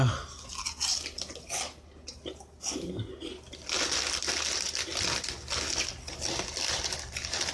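Close-up crunching of Flaming Hot Funyuns onion-ring snacks being bitten and chewed, with the plastic snack bag crinkling as it is handled. The crunching and crinkling grow dense from about three and a half seconds in.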